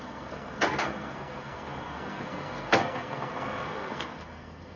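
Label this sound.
traffic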